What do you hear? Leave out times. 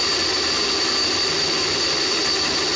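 Space Shuttle solid rocket booster burning during first-stage ascent, heard from a camera mounted on the booster itself: a loud, steady rocket roar with a thin, steady high-pitched tone over it.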